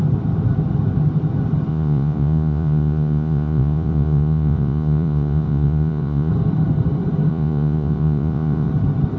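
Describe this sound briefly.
Steady low drone of a De Havilland Dash 8-400's two Pratt & Whitney PW150A turboprop engines and propellers, heard inside the cabin on final approach with the landing gear down. The drone holds even throughout, with faint steady tones above it.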